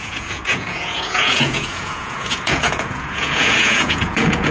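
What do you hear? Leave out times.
An aluminium rail being handled and shifted among timber.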